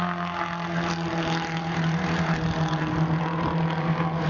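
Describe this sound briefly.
A pack of Holden Gemini race cars' four-cylinder engines running hard around the circuit, several engine notes overlapping in a steady drone, with pitches slowly rising and falling as the cars change speed.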